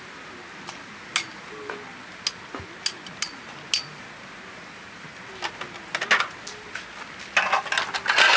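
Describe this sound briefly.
Folding aluminium camp table being assembled.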